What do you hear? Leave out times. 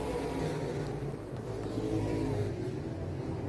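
Dirt-track Super Stock race cars' engines running as several cars go around the oval past the grandstand, their engine notes rising and falling.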